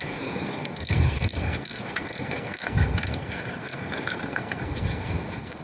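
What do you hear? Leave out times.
Socket ratchet wrench clicking in runs of quick clicks, with soft knocks of handling between, as bolts on a scooter's coolant reservoir are worked loose.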